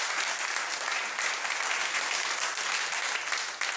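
Audience applauding, with many hands clapping together; the applause thins out to a few scattered claps near the end.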